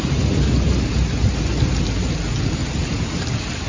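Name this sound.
thunder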